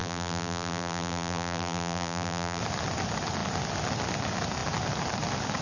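Heavy rain falling, a steady even hiss that holds without change.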